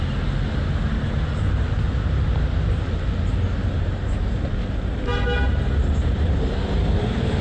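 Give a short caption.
Motor vehicle engine and road noise, a steady low rumble.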